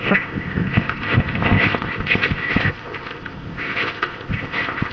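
Bicycle ridden over a bumpy dirt track, rattling with irregular knocks and clicks.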